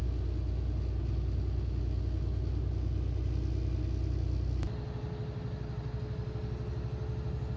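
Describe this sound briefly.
Steady low drone of a Kenworth W900 semi truck heard from inside the cab while it drives down the highway: engine and tyre noise together.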